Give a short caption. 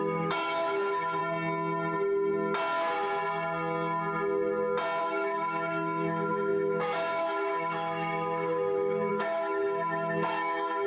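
Full peal of four swinging bronze church bells (e', gis', h' and cis'), recorded up in the bell chamber.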